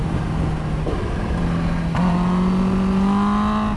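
Motorcycle engine running at steady revs, its pitch stepping up about two seconds in and climbing gently as the bike accelerates, over wind rush.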